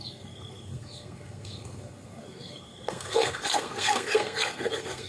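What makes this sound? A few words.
spatula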